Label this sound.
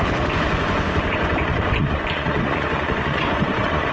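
car engine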